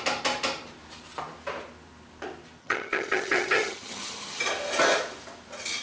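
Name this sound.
pan stirring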